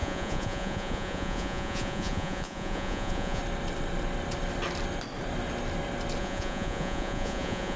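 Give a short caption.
Steady machine hum with scattered sharp clicks and knocks as concrete debris is cleared from around the platen of a compression testing machine.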